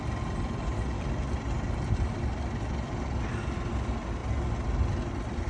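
Steady low rumble, like an engine running at idle, with a faint steady tone above it.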